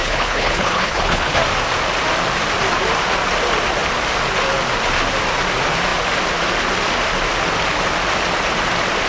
Burjasot, Valencia, España - Plaza/fuente/niños
Plaza/fuente/niños